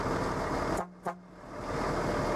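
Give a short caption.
Deutz-Fahr tractor's diesel engine running steadily under load, close up, while towing a stuck off-road vehicle on a strap.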